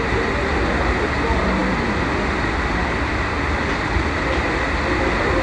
Soundscapes > Urban
Hackney Downs Overground in the rain.
Rain on the roof of Hackney Downs Overground train station. 13/1/26
underground, london, rainambience, field-recording, Overground, roof, tube, londonrain, rain, train